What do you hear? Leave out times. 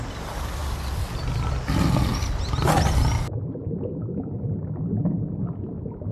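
Tiger roaring and growling, a run of loud roars with short pauses between them.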